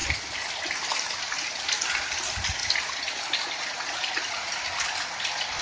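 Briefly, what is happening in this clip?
Heavy hurricane rain falling in a steady hiss, with many small drops and drips ticking close by.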